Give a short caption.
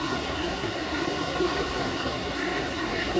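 Amtrak Auto Train's enclosed autorack cars rolling past at speed: steady rumble of steel wheels on the rails, with a continuous high metallic squeal of wheel tones riding over it.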